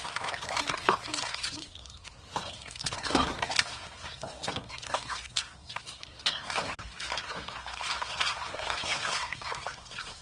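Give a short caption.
Hands swishing lettuce and herbs in a stainless steel bowl of water.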